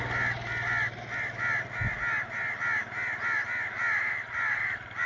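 Birds calling over and over, several short calls a second, with a brief low thump about two seconds in.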